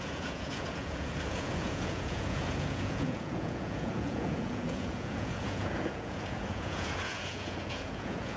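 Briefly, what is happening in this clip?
Hitachi Zaxis demolition excavator at work: its diesel engine and hydraulics run with a steady low hum, under continuous clattering and grinding of broken concrete and rebar in its grab.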